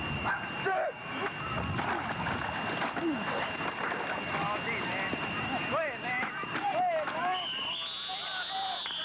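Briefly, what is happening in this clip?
Many voices shouting and talking over one another on a football field, with nothing clearly spoken.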